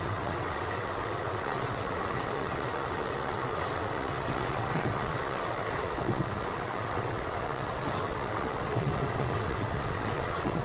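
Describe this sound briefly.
Indian Railways WAP-4 electric locomotive's horns sounded from the train it hauls.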